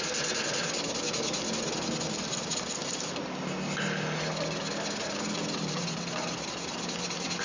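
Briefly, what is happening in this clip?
Sanding stick rubbed quickly back and forth over the primed plastic body of a Tamiya Nissan Skyline model kit, smoothing down a high spot in the primer.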